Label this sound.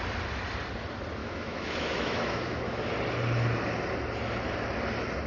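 truck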